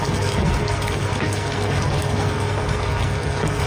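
Potato porridge in tomato sauce simmering in a pot with a steady sizzling crackle, a wooden spoon knocking against the pot about half a second and one and a half seconds in.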